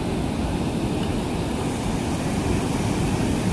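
Ocean surf breaking and washing up the sand in a steady rush, with wind on the microphone.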